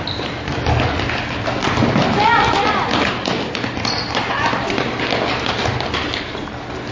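Futsal balls being kicked and dribbled on a hard gym floor: repeated short thuds and taps, starting after a brief moment of quiet, with children's voices in the background.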